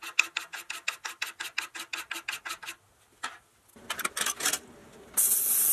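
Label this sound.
air tool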